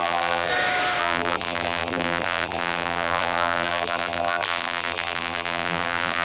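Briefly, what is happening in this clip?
Ice hockey play in a rink: repeated sharp knocks and slams of sticks, puck and boards, with indistinct shouts and calls from players and onlookers throughout.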